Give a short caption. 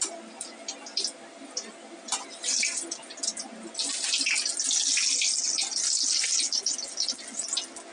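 Batter-coated potato fritters deep-frying in hot oil in a steel kadhai.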